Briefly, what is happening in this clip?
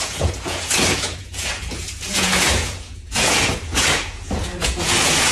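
Plastic wrapping crinkling and rustling in irregular bursts as it is pulled off a boxed table, with cardboard scuffing and a few light knocks.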